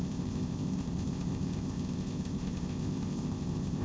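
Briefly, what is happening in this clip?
Car driving on a wet road, heard from inside the cabin: steady engine and road noise.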